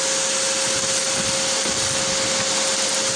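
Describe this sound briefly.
Vacuum cleaner running steadily with a high whine over carpet.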